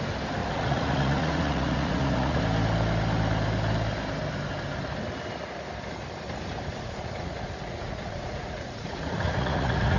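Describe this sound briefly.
Old flatbed semi truck's diesel engine driving off and pulling around a gravel yard, its revs rising and falling several times as it works through the gears.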